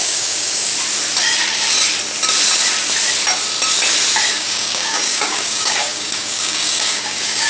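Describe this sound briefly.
Chicken thighs sizzling on a hot steel teppanyaki griddle as splashed rice wine steams off.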